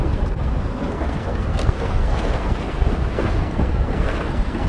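Wind buffeting the microphone in a steady low rumble, over small waves washing and splashing against shoreline rocks.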